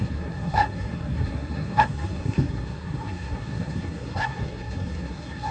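An animal's short pitched calls, four of them spaced a second or more apart, each dipping slightly in pitch, over a steady low rumble.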